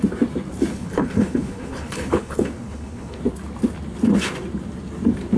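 A dog panting in short, irregular breaths with some soft whimpering noises, one louder breath about four seconds in.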